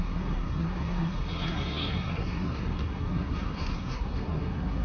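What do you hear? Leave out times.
Steady riding noise from a fat-tire e-bike on the road: a low rumble of tyre hum and wind on the microphone.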